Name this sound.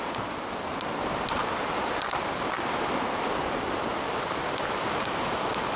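handling noise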